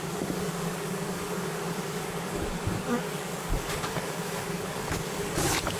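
A honeybee colony buzzing in a steady hum over an open hive, the bees disturbed as the propolis-sealed linen cover cloth is peeled back off the frames. A short, louder noise comes near the end.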